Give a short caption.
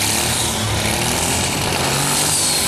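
A diesel semi tractor pulling a weight-transfer sled at full throttle.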